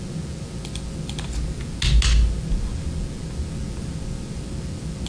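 A few faint clicks of computer keys, with two sharp, louder clicks and a low thump about two seconds in.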